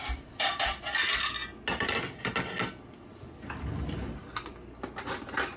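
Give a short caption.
Ceramic dishes and metal cutlery clinking and clattering in a run of short, irregular knocks, as a plate is set down by the stove.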